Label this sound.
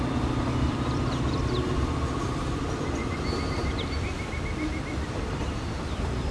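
diesel locomotive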